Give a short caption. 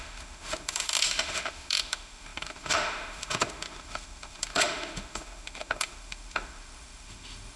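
Irregular small clicks, taps and rustles of hands handling the plastic mirror housing and baseplate of a BMW R1100RT/R1150RT and its steel wire catch cable.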